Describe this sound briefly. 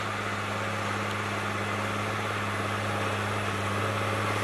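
John Deere diesel engine of a Rába articulated tractor running steadily.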